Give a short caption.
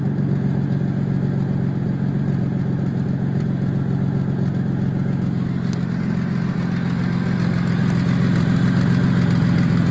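Pickup truck engine idling steadily with a really loud exhaust, heard first at the tailpipe and later from inside the cab. The owner puts the loudness down to hitting a pothole, pointing to exhaust damage.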